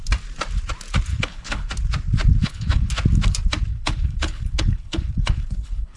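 Quick, irregular knocking and clicking, about three or four a second, from laying concrete blocks on a wall, with a low rumble underneath.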